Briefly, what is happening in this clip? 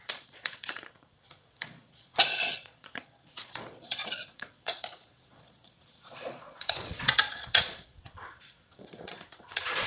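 Kitchen handling sounds: a plastic packet of crispy-fry batter flour crinkling as flour is tipped into a plastic bowl, with scattered clicks and knocks of a metal spoon against the bowl.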